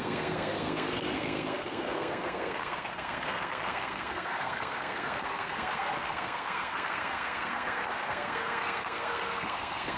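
Steady road and wind noise from a vehicle driving along a city road, with other traffic passing.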